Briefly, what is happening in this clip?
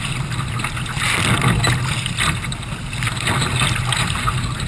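Racing kayak under way in choppy water.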